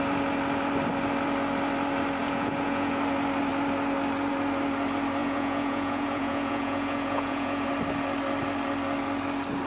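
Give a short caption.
Komatsu PC160LC excavator's diesel engine idling steadily, a constant loud hum with an unchanging tone.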